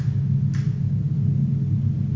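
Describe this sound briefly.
Steady low rumble of room tone in a small hall.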